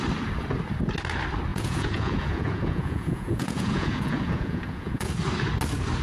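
Aerial fireworks shells bursting one after another: a steady low rumble of booms with sharp bangs standing out at irregular moments, the sharpest about one and a half, three and a half, four and a half and five and a half seconds in, and a fizzing crackle after some bursts.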